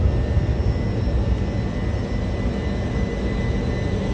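Two coupled Class 376 Electrostar electric multiple units departing from a station platform: a steady low rumble with thin, steady high whining tones above it.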